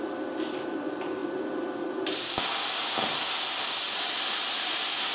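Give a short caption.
Луч Профи CUT-50 plasma cutter: a low hum with a few steady tones.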